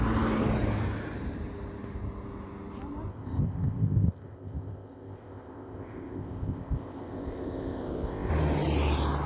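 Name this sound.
road traffic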